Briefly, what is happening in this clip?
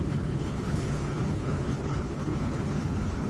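Steady engine and road noise heard from inside the cab of a vehicle on the move, with a constant low drone.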